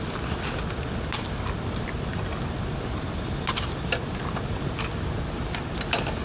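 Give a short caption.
Small twig campfire catching from match-lit pine-resin tinder.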